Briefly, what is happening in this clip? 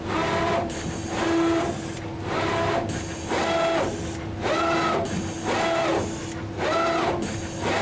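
Essemtec SMD pick-and-place machine placing metal domes.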